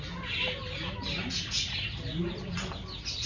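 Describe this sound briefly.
A flock of baby chicks peeping, many short high calls overlapping, with some lower clucking calls among them.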